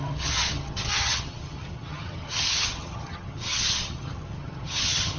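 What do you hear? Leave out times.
Long-handled broom sweeping leaves across a tiled courtyard floor.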